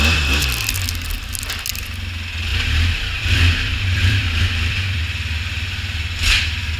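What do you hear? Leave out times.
Small petrol engine running steadily under load, with snow being thrown.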